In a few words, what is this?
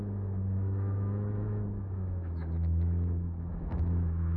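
car engine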